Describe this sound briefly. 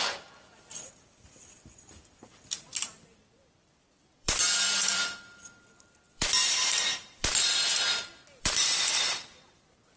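Gunshots from single-action revolvers.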